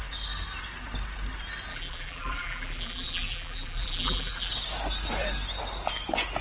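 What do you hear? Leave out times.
Outdoor ambience of birds chirping and singing, over a steady low rumble.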